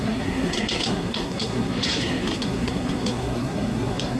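Small plastic Lego pieces clicking and tapping as they are handled and pressed together, a scattered run of light, irregular clicks.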